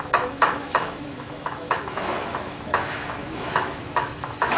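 Irregular light clicks and taps as banana slices are set down and pushed into place by hand in a glass baking dish, fingers knocking against the glass, with brief soft rustles in between.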